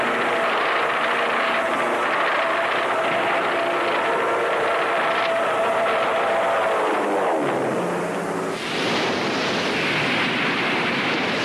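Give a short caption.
Aircraft engines running loudly on an old film soundtrack.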